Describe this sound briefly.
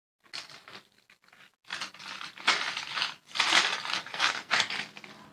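Plastic snack-packet crinkling in irregular bursts as the packet is handled and opened.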